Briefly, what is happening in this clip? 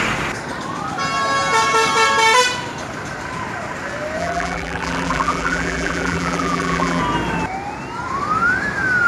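Traffic noise from a moving car convoy.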